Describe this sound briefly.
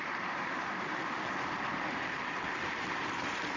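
Car driving along a road: steady road and engine noise that slowly grows louder.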